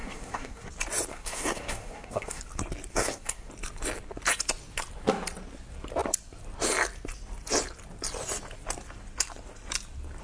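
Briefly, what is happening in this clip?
Close-miked eating of saucy braised beef ribs: repeated biting and chewing of meat pulled off the bone by mouth, with many irregular wet mouth clicks.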